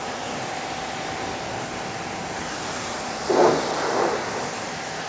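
Water hissing steadily from a hose spray gun, rinsing foam and degreaser off an engine bay, with a brief louder burst about three seconds in.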